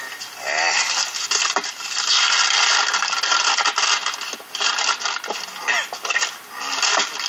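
A brown paper bag crinkling and rustling as it is opened and handled, with a sharp click about one and a half seconds in.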